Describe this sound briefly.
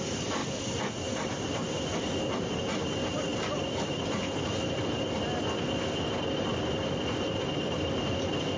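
Steam locomotive pulling away: a hiss of steam.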